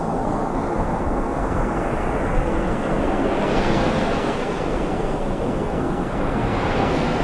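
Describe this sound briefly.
Ocean surf breaking and washing up a sandy beach in a steady, swelling rush.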